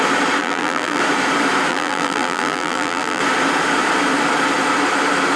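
Agfa Azura C95 plate processor running, its rollers carrying a printing plate out through the exit: a steady mechanical hum with several constant tones that does not change.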